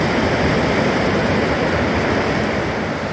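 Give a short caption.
The Colorado River running high past the beach, a steady rushing of fast-moving water.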